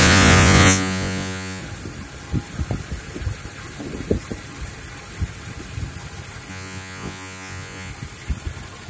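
1993 Jeep Grand Cherokee engine idling, heard faintly with irregular low knocks. It follows a loud rush of noise that cuts off suddenly about half a second in.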